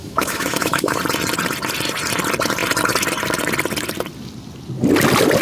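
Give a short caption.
Rushing, gurgling water, as in an underwater ambience.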